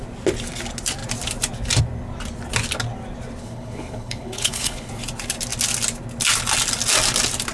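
Foil trading-card pack being opened by hand and the cards handled: scattered rustles and light clicks, with two louder crinkles of the wrapper about six and a half seconds in.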